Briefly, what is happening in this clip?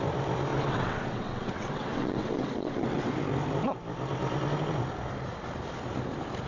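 Motorcycle engine running as the bike rides along in traffic, over a steady rush of wind and road noise.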